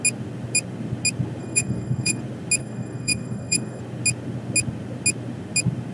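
Handheld electromagnetic field meter beeping faintly: short, evenly spaced high beeps, about two a second, its audible signal for the field reading it is taking.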